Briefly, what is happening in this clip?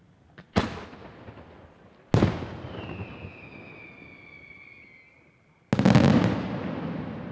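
Aerial firework shells bursting.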